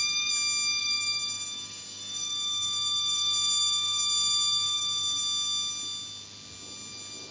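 A buzzing tone of about 1 kHz from a transistor multivibrator's square wave, heard through an amplifier on the detector branch of a Wheatstone bridge comparing two inductors. Its volume dips, swells and then drops to a low level near the end as the balance potentiometer is turned toward the null.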